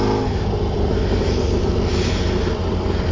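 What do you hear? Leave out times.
Classic racing sidecar outfit's engine pulling hard at speed, its note climbing steadily.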